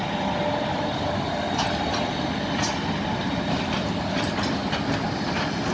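Electric locomotive rolling slowly along the station tracks: steady running noise with a faint hum, and a few clicks of wheels over rail joints about one and a half and two and a half seconds in.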